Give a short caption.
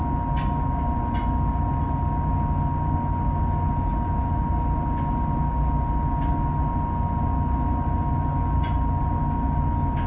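Steady low engine rumble of a boat under way, heard from on board, with a steady high whine over it and a few faint ticks scattered through.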